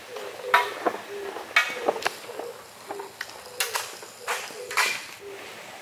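Shoebill's bill clicking and snapping on a mouthful of pulled grass: a string of short, sharp, irregular clicks.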